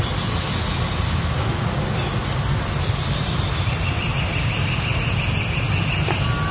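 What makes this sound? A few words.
outdoor ambience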